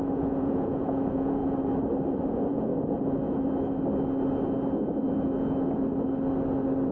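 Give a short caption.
JR 701 series electric train (KuMoHa 701-38, fitted with a Mitsubishi IGBT inverter drive) running at a steady speed: a loud, even rumble of wheels on rail with a steady low hum held throughout.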